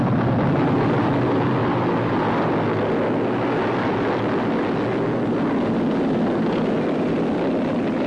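A massed pack of 350cc racing motorcycles running together as the class leaves a mass start, a dense steady engine din that eases a little towards the end.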